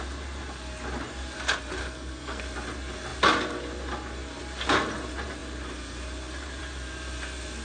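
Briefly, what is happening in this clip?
Diesel engines of hydraulic excavators, a Komatsu nearest, running steadily as they dig, with a few sharp metallic clanks.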